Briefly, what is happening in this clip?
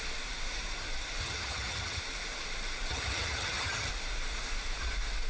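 White water surging and rushing around rocks, a steady churning rush that swells and eases in waves.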